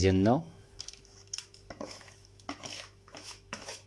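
Scattered light clinks and scrapes of a bowl and utensil against a metal baking tray as thick semolina batter is poured in and the bowl is scraped out, over a faint steady hum.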